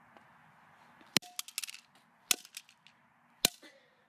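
Baseball bat striking a die-cast Hot Wheels toy car on asphalt: four sharp hits about a second apart, the first followed by a quick rattle of smaller clicks, several with a short ring after the hit.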